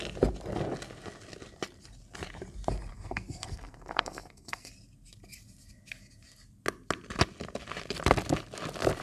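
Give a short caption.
Bare hands squeezing and crushing crumbled reformed magnesia gym chalk in the palms: crisp, gritty crunching and crumbling as lumps break and powder falls through the fingers.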